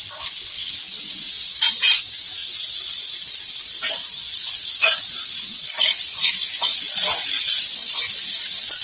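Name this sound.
frying onions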